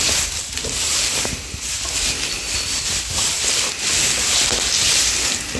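Straw bedding rustling and crackling under moving feet, with a sharp click about three-quarters of the way through.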